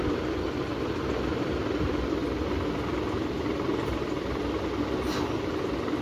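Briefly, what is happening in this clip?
Steady mechanical hum at a constant level.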